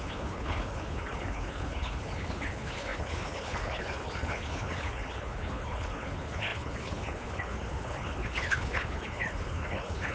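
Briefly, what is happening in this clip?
A flock of young broiler chickens peeping, many short falling chirps overlapping one another, over a steady low rumble.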